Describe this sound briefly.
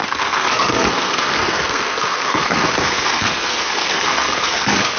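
Consumer fireworks going off.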